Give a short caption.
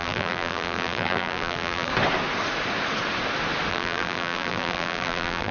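Heavy rain falling steadily, with several brief louder splashes standing out above it.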